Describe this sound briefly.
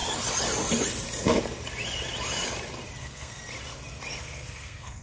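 Electric motors of a Traxxas Slash 2WD and a Traxxas TRX-4 radio-controlled truck whining, rising and falling in pitch as the trucks drive over dirt.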